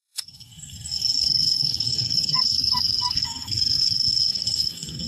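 A click, then a forest night ambience fades in: crickets trilling steadily and high-pitched over a low rumble. A few short animal calls come about halfway through.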